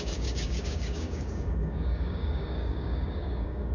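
Palms rubbing together in quick back-and-forth strokes, a soft rasping of skin on skin, stopping about one and a half seconds in.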